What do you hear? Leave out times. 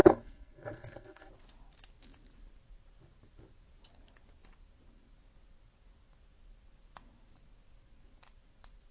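Lock pick and tension wrench working the standard pin tumblers of a Master Lock No. 3 laminated padlock: scattered faint clicks.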